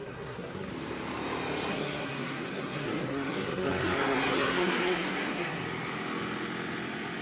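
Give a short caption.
A motor vehicle passing on the road.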